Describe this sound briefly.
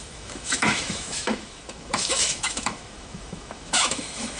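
Metal hand tools and parts clicking and clinking in irregular taps and knocks.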